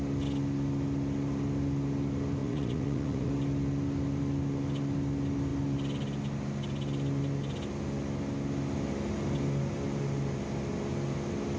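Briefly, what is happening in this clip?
Cessna U206F's piston engine and propeller heard from inside the cockpit.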